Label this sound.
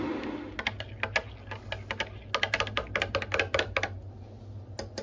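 teaspoon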